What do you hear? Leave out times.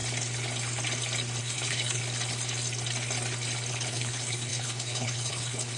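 Electrolux LAI17 17 kg top-load washing machine filling its drum with water over a load of towels: a steady rush of incoming water with a steady low hum underneath.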